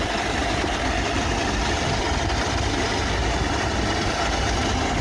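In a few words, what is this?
truck engine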